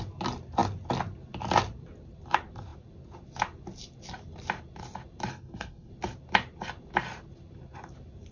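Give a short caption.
Kitchen knife chopping on a cutting board.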